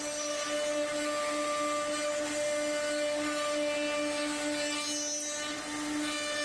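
High-speed router motor of a CSR-750 CNC stair router running at a steady high whine while its bit cuts a housing groove into a wooden stair stringer, with the rushing noise of the cut. The sound eases briefly about five and a half seconds in.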